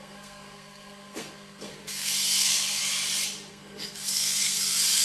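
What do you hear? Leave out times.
Wood lathe running with a steady hum while a turning tool or sandpaper works against the spinning walnut plate blank.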